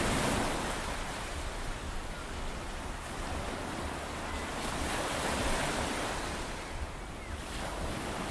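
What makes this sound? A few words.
sea waves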